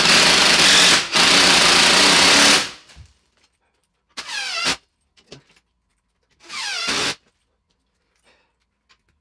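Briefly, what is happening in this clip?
DeWalt cordless drill-driver winding screws through a TV wall bracket into the wall.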